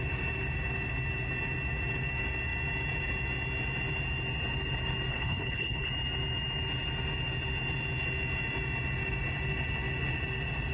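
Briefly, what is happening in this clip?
Cabin noise of a McDonnell Douglas MD-88 taxiing, heard from a seat near its rear-mounted Pratt & Whitney JT8D turbofans running at low taxi power.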